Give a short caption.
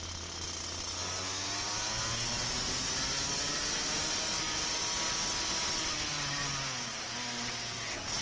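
Two-stroke racing kart engine running at race speed, close to a radiator-mounted onboard camera, its note rising and falling through the corners.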